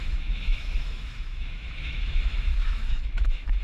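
Skis sliding and scraping over packed snow at speed, a steady hiss, with heavy wind buffeting on the action camera's microphone.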